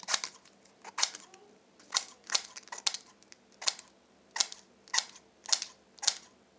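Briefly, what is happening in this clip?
Pokémon trading cards being handled.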